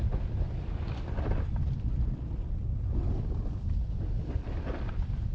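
Wind buffeting the microphone of a helmet camera during a snowboard run, a constant low rumble. Over it, the snowboard's edge scrapes and hisses on the packed snow every second or two through the turns.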